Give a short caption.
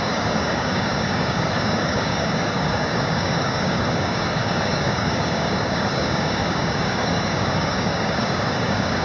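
Low river waterfall, white water pouring over a rock ledge, rushing steadily and evenly without a break.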